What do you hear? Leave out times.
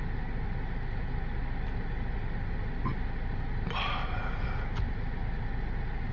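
Steady low rumble heard inside a car cabin.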